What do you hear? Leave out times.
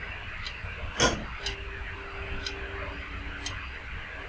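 A metal spoon stirs puffed rice in a steel pot.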